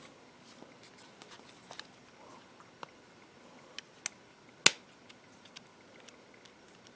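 Small scattered clicks and taps of fingers handling the opened LG Optimus L70 smartphone's battery and plastic frame, with one sharper click about five seconds in.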